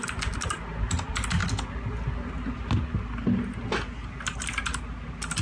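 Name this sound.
computer keyboard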